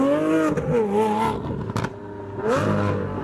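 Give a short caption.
Several sports cars accelerating hard away one after another, engines revving up through the gears, their pitch climbing and dropping back at each shift.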